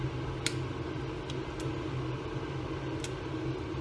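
Steady hum of a kitchen fan, with a few brief crackles as dried chillies and leaves are handled in the pan.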